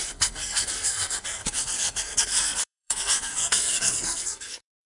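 Pen scratching on paper in two spells of writing, with a brief break about three seconds in and a sudden stop near the end.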